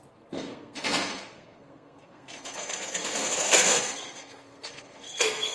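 Metal roller shutter on an enclosed car-carrier rail wagon being pulled down: a couple of clanks, then a long rattle of the slats that builds to a loud bang as it comes down, and a last sharp clank near the end.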